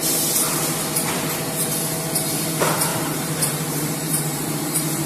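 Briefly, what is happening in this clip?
LJT 4D250HLC paper-core winding machine running.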